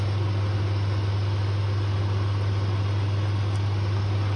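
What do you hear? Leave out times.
Steady hum and whoosh of a kitchen fan running, with a few light clicks and knocks of a wooden spatula against the wok as the sauce is stirred.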